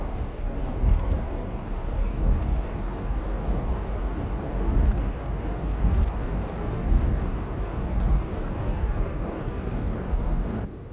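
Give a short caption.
Road and engine rumble of a car being driven, heard from inside the cabin.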